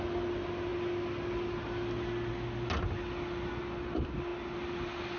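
Front trunk (frunk) lid of a 2013 Tesla Model S being shut: two sharp knocks, about two and a half and three and a half seconds in, the second the louder, as the hood comes down and latches. A steady hum runs underneath.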